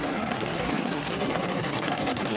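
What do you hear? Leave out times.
Race car engines running at a drag strip.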